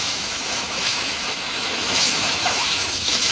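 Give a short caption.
Oxy-acetylene cutting torch hissing steadily as it cuts through a rifle's steel parts.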